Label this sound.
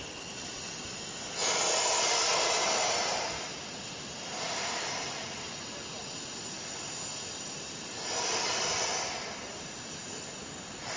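steam locomotive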